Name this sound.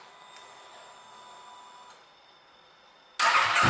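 motorcycle engine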